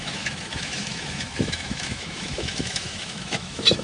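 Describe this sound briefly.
Farm tractor's diesel engine running as it pulls a disc plough through dry soil, with several sharp clicks and knocks.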